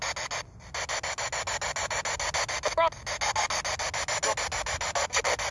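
Spirit box (ITC radio-scanning device) sweeping through radio stations: a steady hiss of static chopped about eight to ten times a second, with brief snatches of broadcast sound.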